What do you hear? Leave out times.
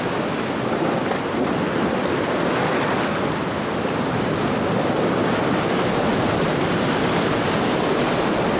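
Ocean waves breaking and washing ashore in a continuous surf that swells and eases slowly.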